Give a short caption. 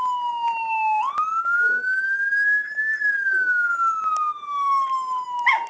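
A wailing siren sweeping slowly up and down in pitch.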